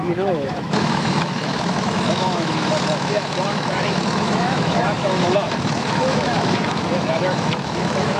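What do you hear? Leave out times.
Steam donkey yarding engine running steadily while it drags a choked log up the slope on its cable.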